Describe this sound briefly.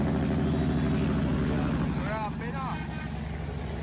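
Caterpillar C15 (6NZ) diesel in a heavy truck running loud under power as the truck drives past.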